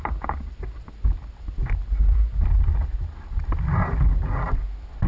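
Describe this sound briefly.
Water splashing and knocking around a pedal boat as a model seaplane is hauled aboard, over a low wind rumble on the microphone.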